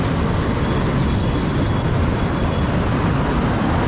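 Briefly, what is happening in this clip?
Steady rush of surf breaking and washing up a sandy beach, with a deep rumble underneath.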